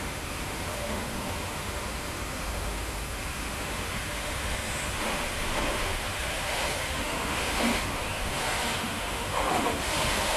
Albert Park
Work Sight Buzz Saw
Auckland, New Zealand